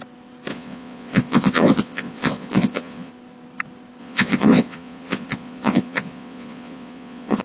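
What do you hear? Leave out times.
Typing on a computer keyboard: faint, irregular keystrokes in short quick runs, over a faint steady hum.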